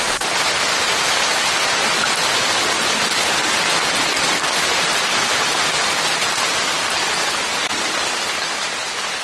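Steady patter of rain, fading out near the end.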